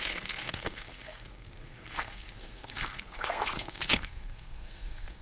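Shallow rock-pool water sloshing and trickling, with several irregular splashes as wellington boots step through wet seaweed and puddles.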